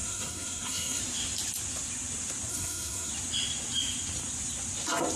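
Purple hull pea pods being split and shelled by hand, giving a few small snaps and clicks over a quiet outdoor background with a steady high insect hum and faint bird chirps. A brief voice sounds about five seconds in.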